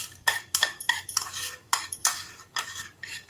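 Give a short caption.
Steel spoon scraping and clinking ground spice mix out of a small bowl into a bowl of chopped green chillies.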